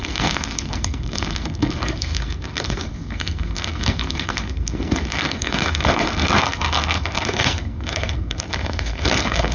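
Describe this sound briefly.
Plastic crinkling and rustling as a rolled diamond painting canvas is drawn out of its clear plastic bag and unrolled, its plastic protective film rustling. It comes in irregular handling rustles.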